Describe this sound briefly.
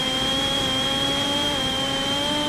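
Parrot Disco fixed-wing drone's electric motor and rear pusher propeller running steadily at part throttle, a low drone with a high whine above it. The pitch wavers slightly as the aircraft flies.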